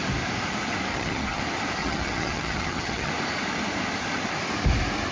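Water flowing steadily along a stone-lined channel and spilling over its small weirs. A brief low thump about four and a half seconds in.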